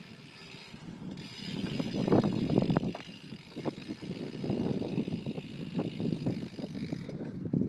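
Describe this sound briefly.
BMX bike rolling over rough concrete.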